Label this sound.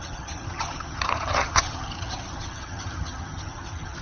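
butterfly wings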